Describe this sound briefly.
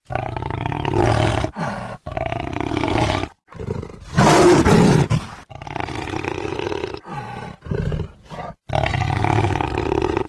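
Jaguar roaring over and over, in a string of spliced recordings that cut in and out abruptly with short silent gaps between them.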